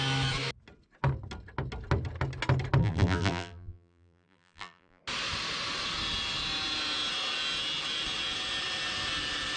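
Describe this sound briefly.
Angle grinder with a thin cutoff wheel cutting rusted steel floor.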